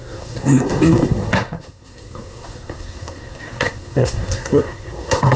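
Low, indistinct talking in a small kitchen, with one sharp click about one and a half seconds in and a cough near the end.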